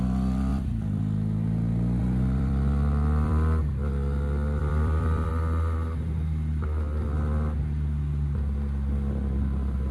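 Motorcycle with a raw, unmuffled exhaust pulling through the gears: engine pitch rising, dropping at upshifts about a half and three and a half seconds in, then holding steady revs at cruise before the throttle eases off near the end.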